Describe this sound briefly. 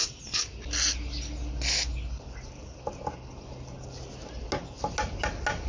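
Rusty hoist chain rattling and scraping as the old chain hoist is handled.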